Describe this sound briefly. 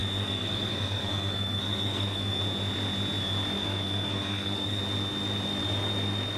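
TBS Discovery quadcopter's 400kv motors and 15-inch propellers running steadily, heard from the GoPro mounted on the drone: a high whine that wavers slightly in pitch over a low steady drone.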